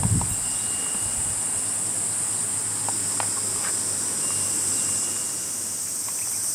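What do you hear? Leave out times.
A steady, high-pitched insect chorus.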